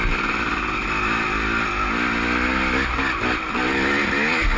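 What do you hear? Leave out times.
KTM dirt bike engine running on the move along a rough trail.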